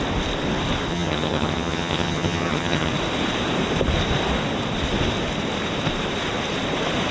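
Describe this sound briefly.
Whitewater river rapids rushing, a loud, steady wash of water noise with no breaks.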